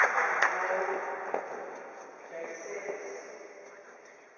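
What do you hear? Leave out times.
Real tennis play: the ball knocked by rackets and thudding off the floor and walls of the court, each knock echoing in the large hall.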